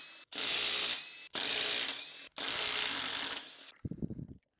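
Cordless impact driver run in four bursts of about a second each, backing out the carrier bearing cap bolts of a Ford 10.5-inch Sterling differential; each burst drops off in loudness near its end.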